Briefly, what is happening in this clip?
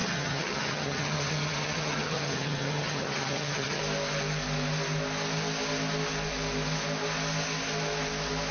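Monster truck engine running hard and steady as the truck spins donuts, a loud drone whose pitch wavers slightly.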